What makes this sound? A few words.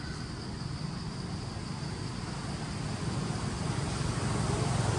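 vehicle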